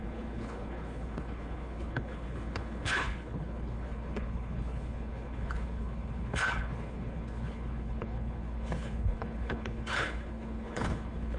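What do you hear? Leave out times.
Steel notched trowel scraping quick-set mortar across cement backer board as it is spread and combed into ridges.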